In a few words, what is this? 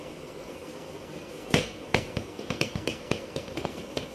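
clicks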